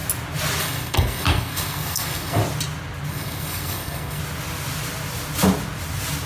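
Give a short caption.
Chopsticks clicking against a stainless steel pot.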